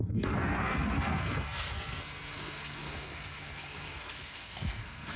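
Whistle firework rocket launching: a sudden loud rush of noise just after the start, then a steadier, quieter high hiss as it flies up and away.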